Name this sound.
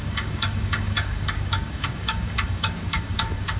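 mantel clock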